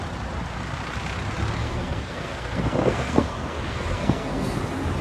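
Heavy fire-rescue truck's diesel engine running as it drives slowly past, with a couple of brief knocks about three seconds in.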